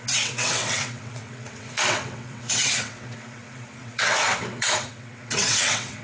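A metal spatula scraping and stirring mushrooms and fish in a metal wok: a series of short scrapes about every second, with two sharper clinks of spatula on the pan.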